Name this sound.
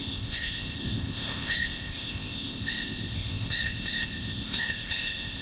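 cicada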